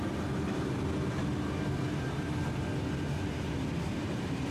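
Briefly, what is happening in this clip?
A Ouigo train of Corail coaches rolling slowly past.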